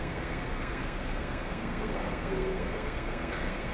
In the station lobby, small station